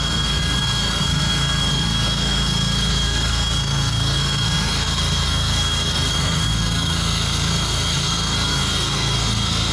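Cordless drill running steadily at speed, its bit boring through a car's plastic interior trim panel, with a constant high whine over the motor noise.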